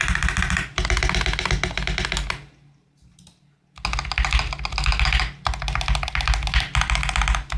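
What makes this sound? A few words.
mechanical keyboard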